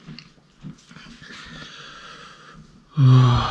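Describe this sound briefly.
A man moaning and breathing hard from the burn of a Carolina Reaper chilli.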